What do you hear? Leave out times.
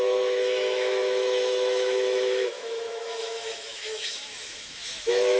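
Steam locomotive chime whistles blowing: a short blast.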